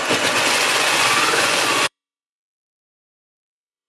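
Handheld power saw cutting notches into a wooden cabinet panel, running at full speed and then cutting off abruptly about two seconds in.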